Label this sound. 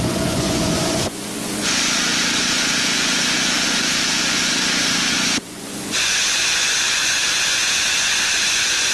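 steam locomotive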